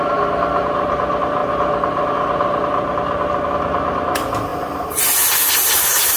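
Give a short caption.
Milling machine spindle running steadily with an 8 mm slip-fit reamer being sent through a hole in a stainless part.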